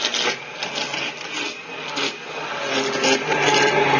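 Electric hand blender running in a steel pot of lemonade, its motor humming steadily while the liquid churns and splashes. It grows louder about three seconds in.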